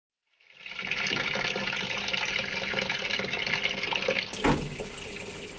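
Water running steadily into a top-load washing machine's tub as it fills. A thump about four and a half seconds in, after which the running goes on quieter and cuts off suddenly near the end.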